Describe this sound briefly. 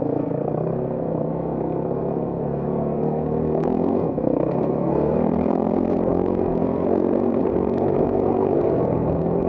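Trail motorcycle engine running as the bike rides along.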